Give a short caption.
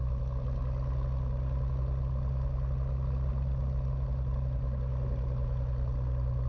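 Cessna 182's piston engine and propeller running steadily at low taxi power as the plane rolls along a grass strip.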